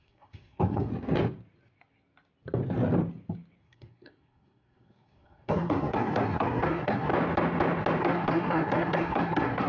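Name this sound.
hammer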